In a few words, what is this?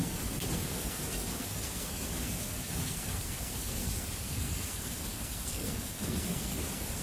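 thunderstorm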